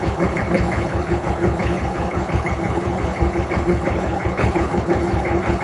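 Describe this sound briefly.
An engine idling steadily with an even, rapid pulse.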